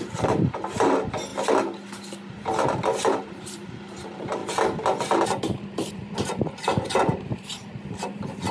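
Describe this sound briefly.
Steel putty knife scraping and spreading body filler across a sheet-metal drill belt cover, in repeated irregular strokes. A low steady hum runs underneath.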